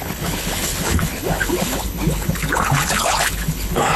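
Water bubbling in a small spring pool, gas bubbles rising and popping at the surface with scattered small clicks and gurgles, one sharper click about three seconds in.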